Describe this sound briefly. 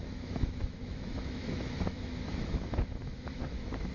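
Harbour ferry under way: wind buffeting the microphone over the steady drone of the ferry's engines, with the wake rushing along the hull.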